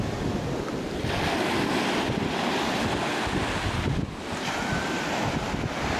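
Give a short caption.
Ocean surf breaking and washing through the shallows in a steady rush, with wind buffeting the microphone.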